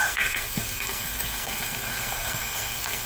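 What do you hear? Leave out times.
Wire whisk beating an egg into pancake batter in a bowl.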